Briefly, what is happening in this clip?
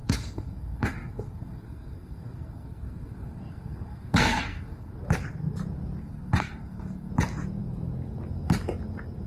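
A basketball bouncing on an outdoor hard court.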